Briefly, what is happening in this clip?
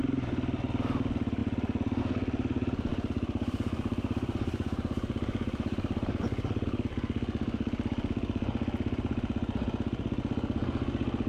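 Gas Gas 350 dirt bike's four-stroke single-cylinder engine running steadily while being ridden along a trail.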